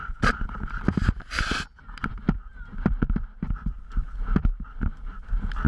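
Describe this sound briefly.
Handling noise from a GoPro carried by a golden retriever: a constant run of irregular knocks, bumps and rubbing as the camera jostles against the dog, over a low rumble.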